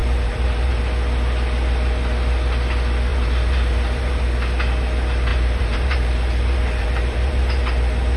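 JR Hokkaido KiHa 40 diesel railcar pulling away in the distance: a steady low engine drone, with faint clicks of its wheels over the rail joints from about a third of the way in.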